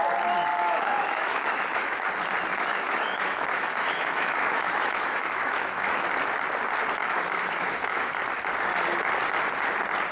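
Audience applauding steadily at the end of a live jazz quartet piece, the dense crackle of many hands clapping.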